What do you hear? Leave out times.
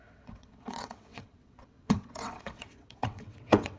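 Cardstock and a tape runner being handled on a tabletop: a series of short, scattered rustles and clicks as adhesive is run onto the back of a paper circle and the runner is set down.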